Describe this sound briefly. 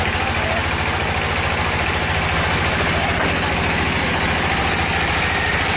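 Sawmill band saw and its drive engine running steadily as a log is fed through the blade: a continuous low mechanical drone with a high, noisy cutting sound over it.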